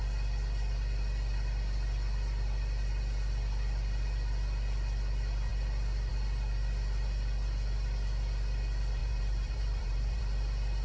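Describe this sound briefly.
Ninja countertop grill running while it preheats: a constant low hum from its fan that does not change.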